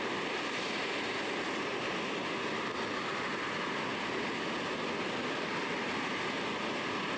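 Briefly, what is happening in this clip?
Panavia Tornado jets' twin RB199 turbofan engines running at high power on the runway: loud, steady jet noise with a steady high whine.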